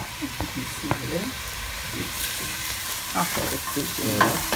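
Chopped onions sizzling and frying in hot rapeseed oil in a pot, with the clicks and scrapes of a wooden spoon stirring them.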